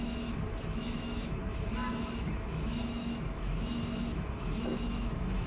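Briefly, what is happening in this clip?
CNC machining center running, heard from the machining footage being played.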